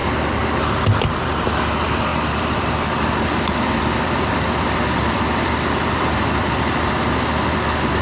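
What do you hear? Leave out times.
Electric fan running with a steady whoosh and low hum.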